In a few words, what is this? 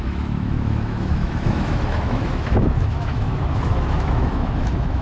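street ambience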